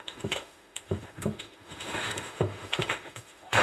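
Snap-on plastic lid being prised off a plastic tub: small clicks and rustles as fingers work round the rim, then a loud snapping clatter near the end as the lid comes free.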